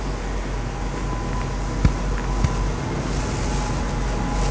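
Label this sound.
room tone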